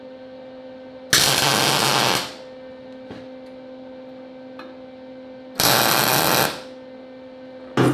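MIG welder laying two short tack welds that fix a steel bolt, used as a wheel stud, to a steel wheel plate; each tack lasts about a second. A low steady hum sounds between the tacks, and metal clinks near the end as the welded part is handled.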